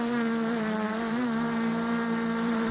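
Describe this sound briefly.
Multirotor FPV drone's electric motors and propellers humming steadily while it hovers, heard loud from its onboard camera, the pitch dipping briefly several times as the throttle shifts.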